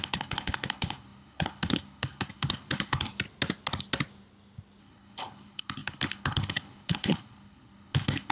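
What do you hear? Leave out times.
Typing on a computer keyboard: quick runs of key clicks with a couple of short pauses, over a faint steady low hum.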